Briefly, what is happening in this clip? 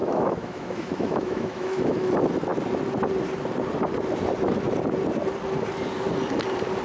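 Wind rushing over the microphone of a camera carried on a moving bicycle.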